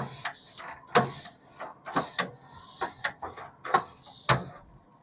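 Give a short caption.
Stainless-steel bristle grill brush scrubbing the cooking grates of a pellet grill.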